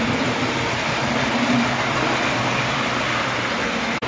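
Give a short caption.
S-gauge model train running around a layout: the steady whirring rumble of its wheels rolling on the rails, close to the track.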